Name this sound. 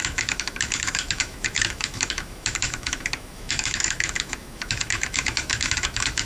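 mechanical keyboard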